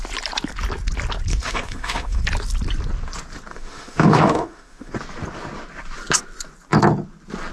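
Low rumbling wind on the microphone with light rustling, then sudden clunks about four seconds in and twice more near the end.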